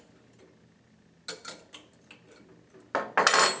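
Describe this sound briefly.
Small metal parts and a hand wrench clinking as the packing gland nuts come off a cast-iron gear pump and are set down on a wooden bench.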